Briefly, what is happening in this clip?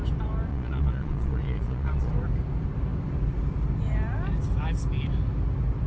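Car cabin noise while driving, a steady low rumble of road and engine.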